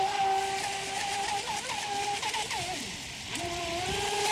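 Feilun FT011 RC speedboat's brushless motor whining at speed, with a hiss of water spray. The pitch dips briefly several times in the middle as the throttle is blipped, drops away about three seconds in, then climbs back to a steady whine near four seconds.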